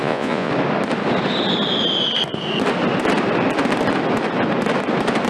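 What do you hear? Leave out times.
Mascletà: a dense, unbroken barrage of firecracker bangs and crackling.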